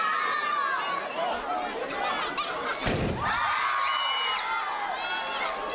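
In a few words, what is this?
fireworks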